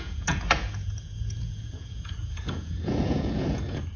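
A few light clicks and knocks of glass and metal lab equipment being handled on a bench in the first second. About three seconds in comes a soft rushing noise lasting about a second, over a low steady hum.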